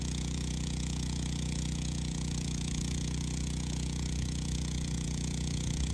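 Steady low hum of running machinery, unchanging in pitch, with a few brief low rumbles near the end.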